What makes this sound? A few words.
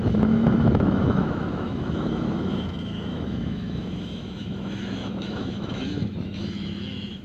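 quad bike engine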